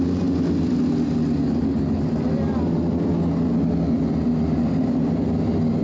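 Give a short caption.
Engines running as a steady, loud drone whose pitch wavers slowly.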